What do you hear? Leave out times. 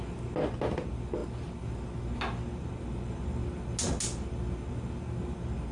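Cooking oil sprayed from a spray bottle in four hissing bursts.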